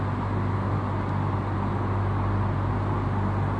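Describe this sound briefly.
Electric box fan running steadily: an even whir with a low motor hum underneath.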